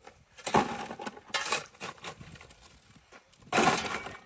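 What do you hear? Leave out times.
Long steel bar striking and prying apart concrete blocks, with broken chunks of block clinking and clattering; irregular strikes, and rubble being picked up and dropped into a plastic bucket.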